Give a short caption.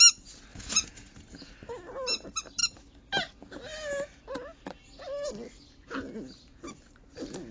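A puppy chewing and tugging at a rubber bone toy.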